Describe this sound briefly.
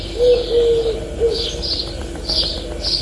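Small birds chirping in quick, dense runs, with repeated low cooing underneath.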